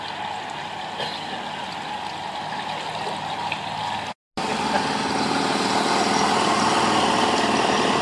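Outboard motor of a small cabin cruiser running steadily as the boat passes. It is louder after a short break a little under halfway through.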